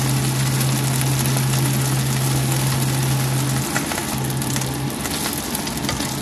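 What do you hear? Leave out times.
Food frying and sizzling in a hot pan.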